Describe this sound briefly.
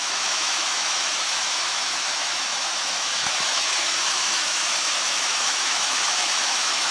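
Waterfall and its cascades pouring steadily over rocks: a continuous, even rush of falling water.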